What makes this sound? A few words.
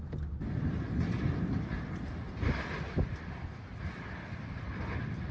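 wind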